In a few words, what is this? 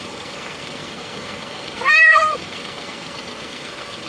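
cat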